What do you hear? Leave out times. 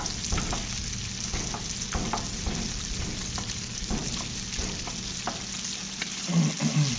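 Chorizo and beans frying and sizzling steadily on a Blackstone steel flat-top griddle, with scattered knocks and scrapes of a metal masher pressing the food against the plate.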